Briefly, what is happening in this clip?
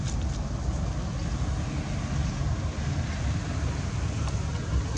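Steady low engine rumble, like a motor vehicle running nearby.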